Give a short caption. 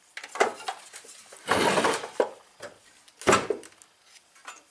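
Metal clatter from a small single-cylinder engine with its flywheel exposed being tipped over and shifted on a wooden workbench.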